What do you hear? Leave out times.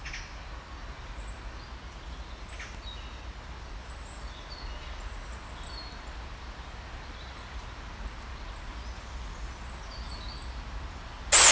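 Outdoor ambience in three cut sections: first, birds chirping faintly over a low rumble.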